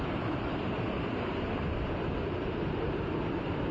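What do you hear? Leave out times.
Rushing white water of a rocky mountain stream pouring over and between boulders.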